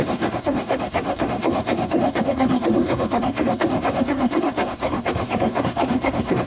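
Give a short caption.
Victorinox Fieldmaster Swiss Army knife's small folding saw blade cutting across a wooden 1x6 board in rapid short strokes.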